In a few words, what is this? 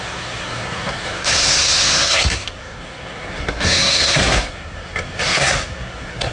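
drill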